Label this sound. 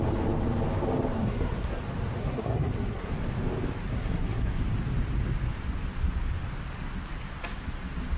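thunderstorm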